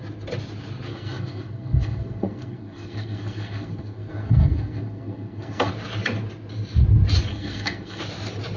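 Pages of a printed book being turned by hand: soft paper rustles and swishes, riffling through several pages near the end, with a few dull thumps from handling the book.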